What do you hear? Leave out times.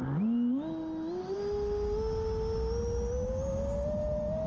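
Electric ducted fan of an FMS Futura 80mm 6S RC jet, heard from a camera on board.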